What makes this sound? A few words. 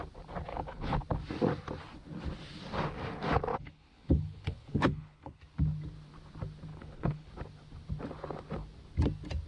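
roofing material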